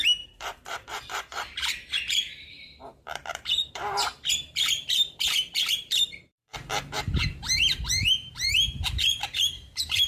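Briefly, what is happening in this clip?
Javan myna (jalak kebo) chattering in bursts: fast runs of harsh clicks mixed with short downward-sliding whistled notes, broken by brief pauses.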